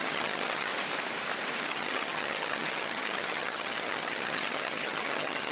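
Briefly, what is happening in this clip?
Large stadium crowd applauding steadily, a dense continuous clapping.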